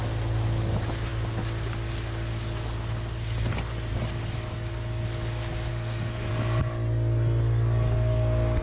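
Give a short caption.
Motorboat engine running at a steady pace with a low, even hum, over a rushing noise of water and wind.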